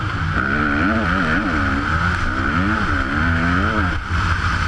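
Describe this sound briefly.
Yamaha YZ250F's single-cylinder four-stroke engine being ridden hard on dirt: revving up and falling back again and again through the gears, corners and jumps.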